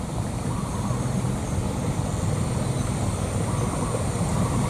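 Steady low outdoor rumble with a faint, steady high-pitched hiss above it; no distinct calls or knocks.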